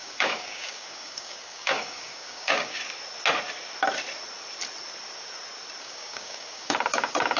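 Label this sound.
knocking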